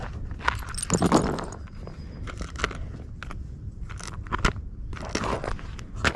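Footsteps crunching at an uneven pace, a cluster of louder crunches about half a second in.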